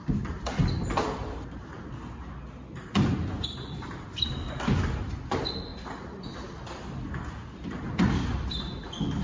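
Table tennis rally: the ball clicking off the bats and bouncing on the table, about one hit every half second to a second with a couple of short pauses, each bounce ringing with a short, high ping.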